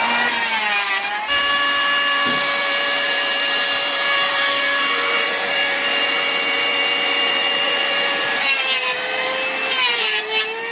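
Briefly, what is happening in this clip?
Electric hand planer shaving a log beam in repeated passes. Its motor whine dips in pitch as the blades bite into the wood and rises again as they free, over and over.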